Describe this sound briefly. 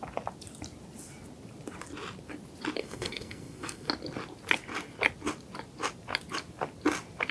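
Close-miked crunchy chewing of a wafer ice cream cake, an irregular run of crisp crackles throughout.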